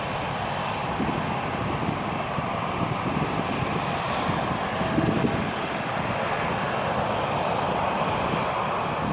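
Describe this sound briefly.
Airbus A321 jet airliner on final approach, its twin turbofan engines giving a steady rushing jet roar at approach power. A few low bumps of wind on the microphone break through now and then.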